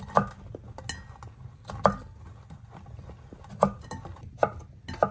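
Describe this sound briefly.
Knife chopping on a cutting board.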